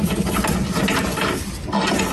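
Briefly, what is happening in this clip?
Hand ratchet clicking in quick runs as it backs out a 10 mm brake-line bracket bolt threaded into aluminium.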